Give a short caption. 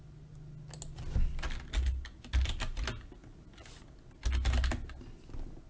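Computer keyboard being typed on in short, irregular bursts of key clicks, some strokes landing with a dull low thump.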